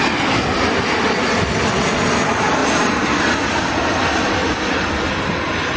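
Bombardier CRJ regional jet passing low overhead on landing approach: its twin rear-mounted turbofan engines give a loud, steady rush of jet noise.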